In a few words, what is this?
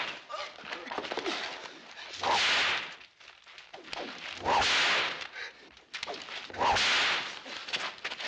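whip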